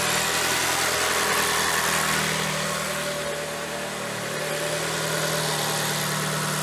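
2023 Toyota Camry's four-cylinder engine idling steadily just after being started, swelling slightly about one and a half seconds in and then settling.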